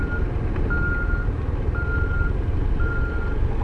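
Backup alarm of a reversing construction machine: a steady, high-pitched beep about half a second long, repeating about once a second, over a constant low rumble.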